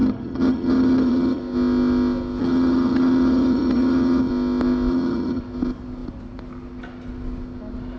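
Microphone feedback through the room's public-address system: a loud, steady, low howl with overtones that holds for about six seconds and then cuts off sharply.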